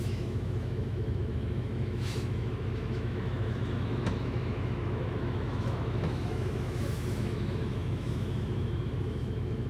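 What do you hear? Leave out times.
City bus engine idling with a steady low rumble while the bus stands still, heard from inside the bus.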